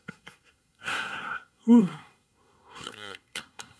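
A man's breathy laughing and a short vocal sound that falls in pitch, then a sip from a mug with a couple of sharp mouth clicks near the end.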